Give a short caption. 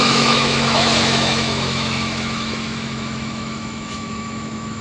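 Two motor vehicles passing by on a road, one after the other: each engine sound swells up and fades away.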